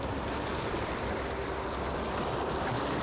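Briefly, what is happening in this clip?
Small waves washing and splashing against the stone blocks of a jetty, with wind on the microphone.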